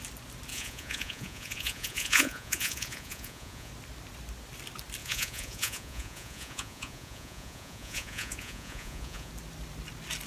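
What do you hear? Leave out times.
Plastic packaging crinkling and tearing as it is opened by hand, in several short bursts with quiet gaps between.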